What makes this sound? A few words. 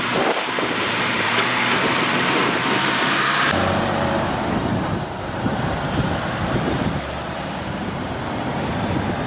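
vehicle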